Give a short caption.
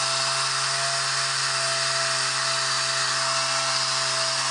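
Pneumatic (air-driven) rotary polisher running continuously, its pad scrubbing a wet metal panel: a steady high whine over a strong hiss.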